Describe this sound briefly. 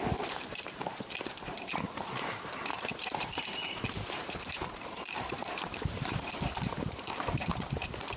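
A ridden horse's hooves striking a gravel drive, heard from the saddle: a steady run of hoofbeats with gravel crunching under them.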